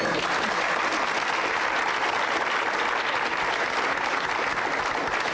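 Audience applause: dense, steady clapping from a crowd that starts abruptly.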